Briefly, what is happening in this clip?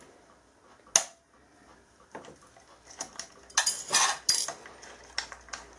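Milling machine spindle running with a steady whine.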